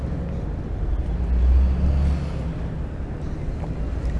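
Wind buffeting a body-worn camera's microphone while walking: a steady low rumble that swells and eases.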